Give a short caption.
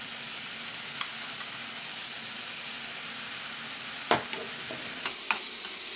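Ground pork and green onion sizzling in a frying pan, with a wooden spatula tapping and scraping against the pan.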